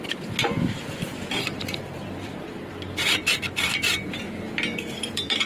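Pencil lead scratching on a steel square tube as a line is marked against a combination square, with the metal rule sliding and knocking on the steel. Short, irregular scraping strokes come in a busier cluster about three seconds in and again near the end.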